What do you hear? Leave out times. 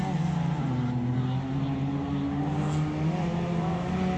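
Several small autocross cars of the up-to-1400 cc class racing on a dirt track, their engines held at high revs and overlapping.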